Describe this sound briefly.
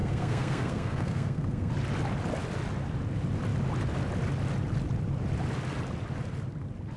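Sailboat's engine droning steadily under sea water rushing along the hull.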